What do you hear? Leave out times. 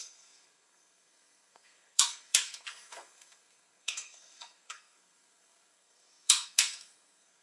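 Click-type torque wrench breaking over as the oil squirter bolts in an RB25DET block are taken up to 40 Nm.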